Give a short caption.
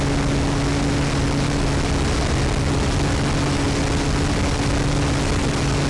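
Propeller and motor of a radio-controlled model Cessna Cardinal 177 in flight, heard from a camera on its nose: a loud, steady drone under heavy wind rush on the microphone.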